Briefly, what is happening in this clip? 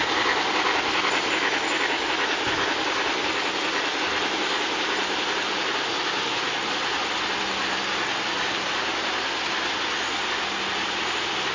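Electric model trains running on track: a steady rolling rumble of the wheels on the rails with a low motor hum.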